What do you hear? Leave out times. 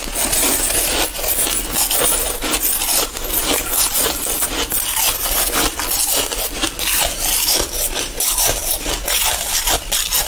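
Shaved ice being bitten and chewed, a continuous close-up crunching, mixed with a metal spoon scraping and scooping through shaved ice in a plastic bowl.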